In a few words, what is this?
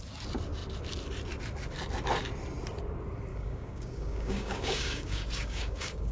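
fillet knife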